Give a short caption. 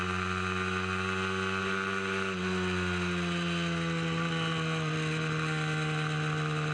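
Small mini-moto racing motorcycle engine running hard at race pace.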